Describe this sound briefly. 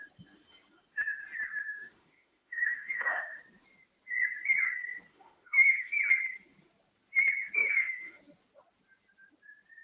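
Whistling.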